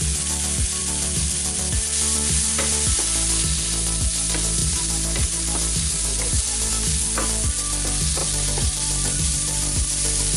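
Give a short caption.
Apple slices sizzling as they fry in butter in a frying pan, stirred with a wooden spatula that scrapes and knocks against the pan a few times.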